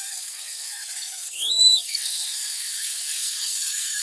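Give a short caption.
Small handheld rotary tool cutting through the braces of a radiator mounting bracket: a steady high-pitched grinding whine with several brief higher-pitched whines.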